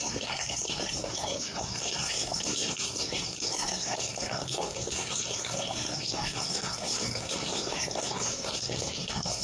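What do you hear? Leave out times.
Water running and splashing steadily, with a constant trickling patter. Insects chirp steadily behind it.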